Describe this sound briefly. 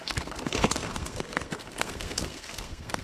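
Footsteps of a person walking in wet fresh snow, a run of irregular crunching steps.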